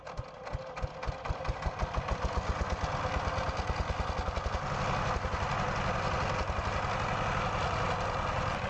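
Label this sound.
tiller engine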